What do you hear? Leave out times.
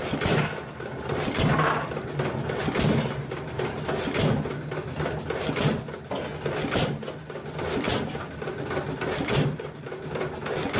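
Nelson Brothers hit-and-miss engine running on battery-and-coil ignition.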